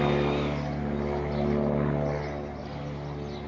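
Single-engine Cessna light aircraft overhead, its engine and propeller droning steadily and fading as it moves away. A higher whine stops about half a second in.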